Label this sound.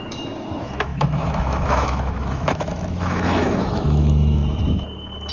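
skateboard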